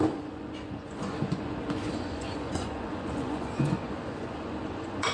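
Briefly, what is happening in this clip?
A few sharp knocks and clinks of a plate and kitchen scissors being picked up and set down around a wooden cutting board.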